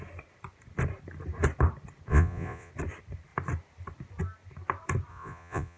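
Homemade slime being stretched and squeezed by hand, giving off irregular sharp clicks and small pops, about three or four a second.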